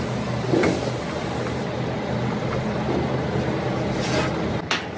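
Hammer tapping a punch on a Hino truck's steering gear box: a quick run of about five sharp taps, some three a second, starting about five seconds in. A steady low hum lies underneath, and there is one duller knock about a second in.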